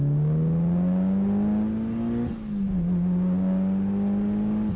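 Mitsubishi Lancer Evo's turbocharged four-cylinder engine pulling hard through the gears, heard from inside the cabin: the engine note climbs steadily for about two and a half seconds, drops at an upshift, then climbs again to a second upshift near the end.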